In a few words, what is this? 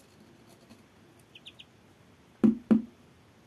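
duckling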